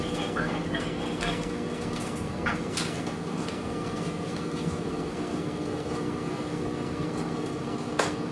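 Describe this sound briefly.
Diesel engine of a KiHa 40 series railcar running steadily as the train travels along the line, heard from the driver's cab, with a few scattered sharp clicks.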